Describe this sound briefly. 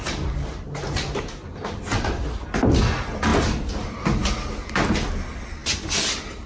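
Footsteps climbing wooden stair treads and crossing the landing, a hollow knock with each step.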